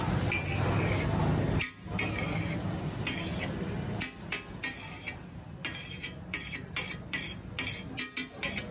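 Metal spatula clinking and scraping against a large flat steel tawa griddle as fried egg-and-vegetable mixture is scooped up, a run of sharp taps that comes thickest in the second half.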